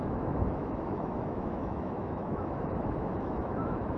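Steady wind rushing over the microphone, mixed with the wash of ocean surf, an even noise without distinct events.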